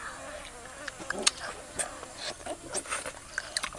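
A child chewing cooked mushroom with her mouth, wet lip-smacking and small irregular clicks, several a second.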